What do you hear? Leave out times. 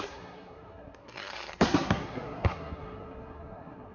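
Fireworks going off: a long run of sharp bangs at irregular intervals, often several in quick succession, each trailing off in an echo.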